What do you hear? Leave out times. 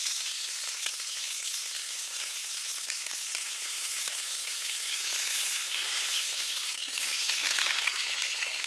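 Beef brisket searing in hot fat in a cast-iron Dutch oven: a steady sizzle, with a wooden spatula shifting and scraping the meat in the pot.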